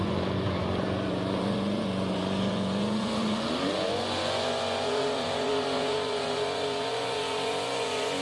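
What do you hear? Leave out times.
Supercharged engine of a modified pulling tractor at full throttle, dragging the weight sled.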